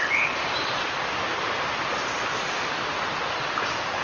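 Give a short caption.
Steady rushing of a river, with small birds chirping over it.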